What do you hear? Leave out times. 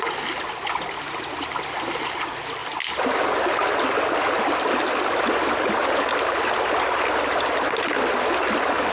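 Running stream water with a few sharp clicks of stones knocking.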